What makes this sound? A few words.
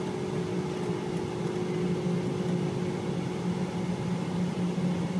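vehicle engine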